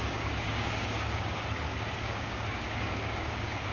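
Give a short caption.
Steady low drone of an inland cargo ship's diesel engine as the vessel passes on the river, over an even rushing hiss.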